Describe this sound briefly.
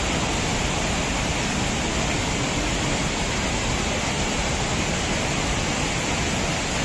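Whitewater rapids of the Kaveri River rushing steadily over rocks, a loud continuous roar of water.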